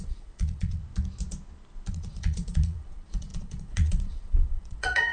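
Typing on a computer keyboard: irregular quick keystrokes. About four and a half seconds in, a short bright chime from the language-learning app marks the answer as correct.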